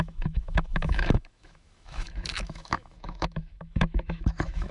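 A runner's footfalls on a dry dirt trail, picked up by a carried action camera as a steady run of knocks with rattling from the camera. Two rushes of noise, about a second and two seconds in, are wind or dry grass brushing past.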